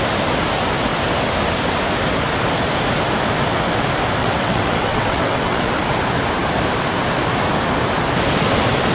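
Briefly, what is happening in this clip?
Whitewater rapids of a mountain river rushing over boulders.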